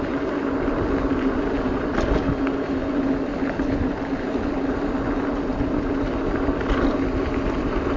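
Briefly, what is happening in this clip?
Mountain bike rolling fast down a dirt fire road: tyre noise on the dirt, wind rumble on the microphone and a steady hum.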